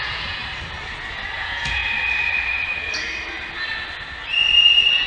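Volleyball thudding on a hardwood gym floor, then a referee's whistle sounding twice as a steady high tone: softer about one and a half seconds in, then louder for about a second near the end, the usual signal for the server to serve.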